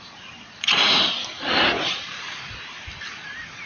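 RDG smoke grenade's igniter pulled and the charge catching with a hissing rush about a second in, lasting about a second and a half.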